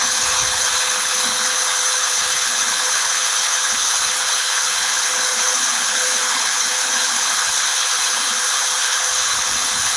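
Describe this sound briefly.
CNC router spindle running steadily at speed with a constant high whine while a 1/4-inch V-bit engraves lettering into aluminium sheet.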